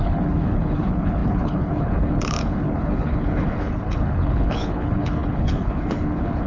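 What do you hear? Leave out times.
Low wind rumble on an open runway.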